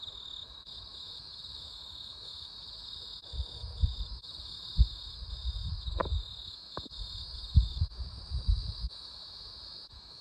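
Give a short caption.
Steady high-pitched chorus of insects chirring. Low rumbles and buffets come and go underneath.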